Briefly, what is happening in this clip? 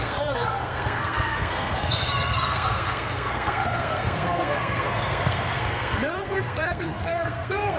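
Busy volleyball gym: a babble of players' and spectators' voices with occasional shouts, volleyballs being struck and bouncing on the court floor, over a steady low hum, all echoing in the large hall.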